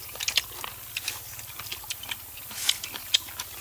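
A person chewing crunchy grilled golden apple snail meat close to the microphone: irregular crisp crackles and clicks, called crunchy ("giòn").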